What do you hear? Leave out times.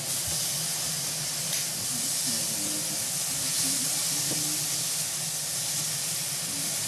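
Food frying in a hot iron wok.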